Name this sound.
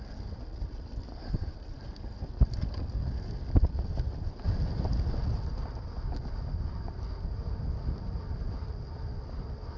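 wind noise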